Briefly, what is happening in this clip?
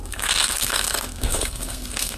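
Crunchy white-glue slushy slime packed with sprinkles being squeezed and kneaded by hand.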